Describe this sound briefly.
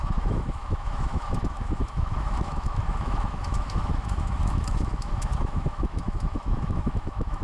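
Wind buffeting the microphone of a handlebar-mounted camera on a moving road bike, with tyre noise on asphalt and small knocks and rattles from bumps in the pavement.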